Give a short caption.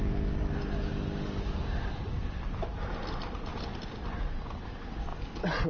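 A motor vehicle engine runs steadily under road and wind rumble.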